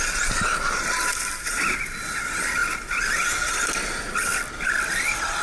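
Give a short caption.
Electric RC buggy running over forest ground, its motor whining in short bursts that rise and fall with the throttle, with the odd scrape and click from the chassis and tyres.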